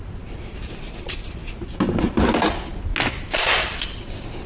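Sharp plastic clicks and knocks, about half a dozen in the second half, as a Parkside X20V Team battery pack is handled against a hard plastic tool case.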